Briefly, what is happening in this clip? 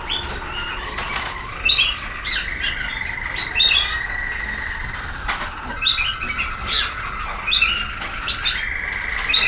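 Many American Singer canaries singing together: long rolling trills.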